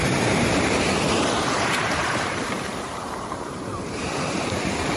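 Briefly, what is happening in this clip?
Small sea waves breaking and washing up over a pebble beach.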